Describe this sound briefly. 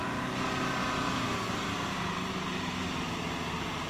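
Nissan Patrol 4x4 engine labouring through a flooded, muddy track, its revs rising and falling.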